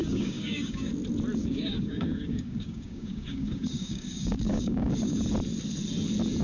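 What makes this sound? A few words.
outboard motor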